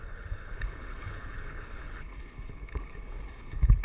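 Steady rush of river water around a whitewater kayak, heard through an action camera, with a few small knocks and one loud, sharp knock with a low thud shortly before the end.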